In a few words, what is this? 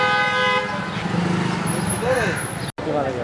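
vehicle horn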